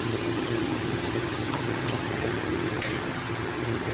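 Steady low machine hum in a small room, with a single sharp click about two and a half seconds in.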